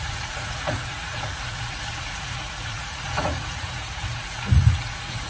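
Malabar spinach leaves tipped from a plastic colander into a frying pan of spiced potatoes, over a low steady sizzle. There are a couple of light knocks, and a duller, louder thump about four and a half seconds in.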